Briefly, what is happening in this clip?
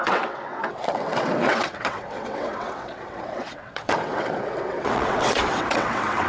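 Skateboard wheels rolling over concrete and asphalt, broken many times by sharp clacks as the board is popped and lands during flat-ground tricks.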